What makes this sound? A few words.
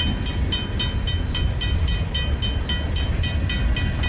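freight train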